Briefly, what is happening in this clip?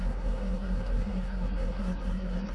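Air-conditioner compressor running with a steady low hum and a regular pulsing throb, a sample of compressor internal resonance noise.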